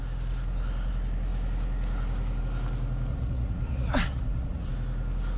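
Tractor engine running steadily with a low, even hum while a straw bale processor is being loaded. About three and a half seconds in there is one short, falling squeal.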